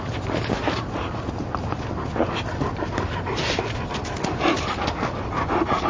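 A Central Asian Shepherd puppy breathing close by: faint panting and sniffing in short, irregularly spaced puffs.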